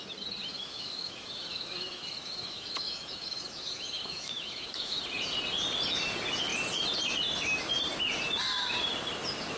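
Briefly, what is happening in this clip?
Birds chirping and singing in a dense chorus.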